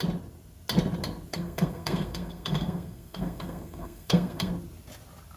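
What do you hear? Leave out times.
A foil-wrapped metal ladle knocking and scraping against a wok as it stirs boondi frying in oil. It comes as runs of quick clicks and taps.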